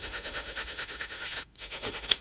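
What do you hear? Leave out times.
Scratchy rubbing and dabbing of a paint sponge pressed through a plastic stencil onto a glossy book page, along with the rustle of stencils and paper being handled. It stops and starts repeatedly, with a few sharp clicks.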